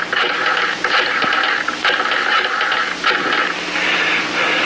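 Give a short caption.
Rotary telephone being dialled.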